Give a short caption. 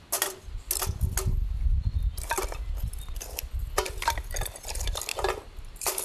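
Camp cookware and metal utensils clinking and knocking as they are handled, in many irregular sharp strikes, some ringing briefly.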